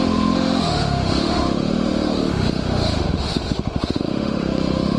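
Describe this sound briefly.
2010 Yamaha WR250R's 250 cc single-cylinder four-stroke engine under way on a dirt trail, its pitch rising and falling as the throttle is worked.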